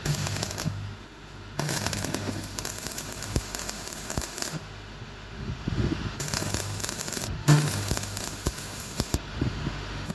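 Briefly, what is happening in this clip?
Stick (shielded metal arc) welding on steel grating bars.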